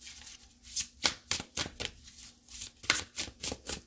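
Oracle cards being shuffled by hand: a run of irregular soft, crisp riffling strokes, loudest about three seconds in.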